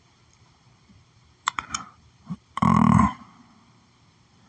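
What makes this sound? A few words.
keyboard taps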